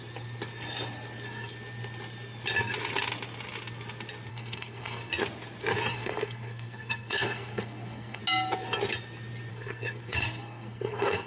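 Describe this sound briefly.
A metal fork scraping and clinking against crackled roast pork belly and the wire rack of a turbo broiler, in irregular clicks and scrapes, some sharper than others. A steady low hum runs underneath.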